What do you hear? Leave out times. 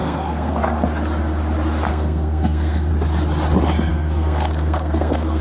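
Rustling, scraping and knocking as items are handled and shifted inside a semi-truck cab, over a steady low hum.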